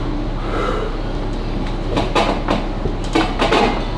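Short knocks and scrapes from a loaded back-pressure armwrestling machine, its cable, lever and weight shifting as a 70 kg load is pulled up and held, coming in a quick cluster in the second half.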